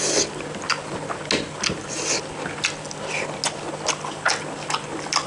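A person eating close to the microphone: chewing and biting, with sharp wet mouth clicks and smacks about twice a second, irregularly spaced, and two brief hissy sucking sounds.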